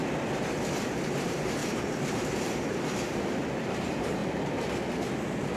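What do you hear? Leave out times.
Freight train of open-top wagons rolling past close by.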